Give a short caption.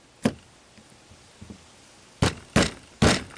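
Sharp knocks on a soft pine block as a CCI shotgun primer is seated into a Federal shotshell hull's primer pocket without a press.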